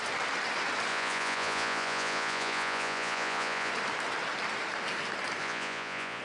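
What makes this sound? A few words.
applause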